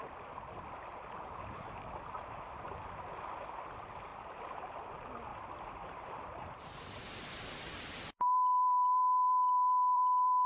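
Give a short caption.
Steady rush of water and wind past a sailing yacht under way.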